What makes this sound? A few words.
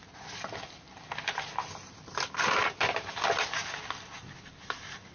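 paper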